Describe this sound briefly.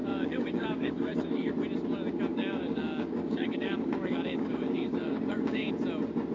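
Steady low drone of engines running at the dirt track, with voices talking over it.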